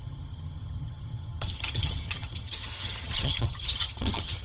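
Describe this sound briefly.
Hard banging on a front door: a fast run of about a dozen blows.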